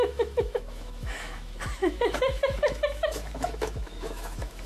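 Laughter in two bursts of quick, repeated 'ha-ha' pulses, the first at the start and the second from about two seconds in, with a few light clicks and taps of handling in between.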